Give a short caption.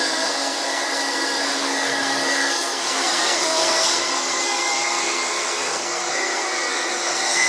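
Table saw motor running with a faint, steady whine that drifts slightly in pitch as the blade rips walnut and maple into strips.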